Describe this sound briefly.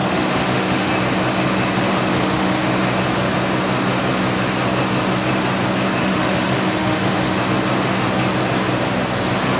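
Heecon transporter machine running steadily while conveying used rockwool substrate slabs out of the greenhouse gutters into a container.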